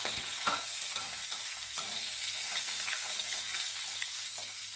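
Small dried anchovies (ikan bilis) sizzling as they fry in hot oil in a wok, stirred with a metal wok spatula that scrapes the pan now and then. They are being fried until crisp.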